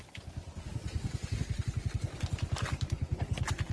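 A small motorcycle engine running close by, an even low putter of about a dozen beats a second that grows louder over the first second and a half and then holds steady.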